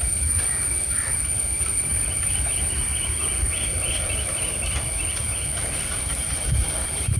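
Rural pond-side ambience: insects keep up a steady high drone, with a patch of rapid chirping in the middle, over a low rumble of wind on the microphone. A few low thumps come near the end.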